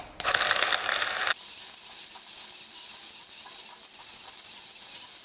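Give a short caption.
Electric coffee-bean grinder of a Beanque portable automatic coffee maker grinding a dose of beans.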